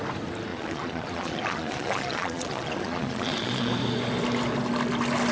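Shallow Dead Sea water splashing and lapping around a bather. A steady low hum joins about two and a half seconds in.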